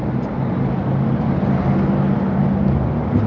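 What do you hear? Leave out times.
Street traffic.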